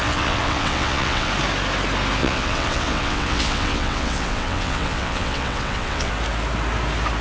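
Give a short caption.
Diesel engine of a small log truck, loaded with acacia wood, running steadily on a steep hillside, a continuous low drone with a few brief small rises in pitch.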